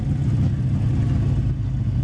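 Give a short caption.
Harley-Davidson Sportster 72's 1200 cc V-twin engine running as the motorcycle is ridden, heard from the rider's position.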